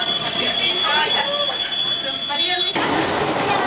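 Metro train heard from inside the carriage: a steady high-pitched whine runs over passengers' voices, then cuts off abruptly about three seconds in, giving way to a rougher running noise with chatter.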